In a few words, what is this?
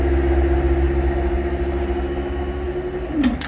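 level crossing barrier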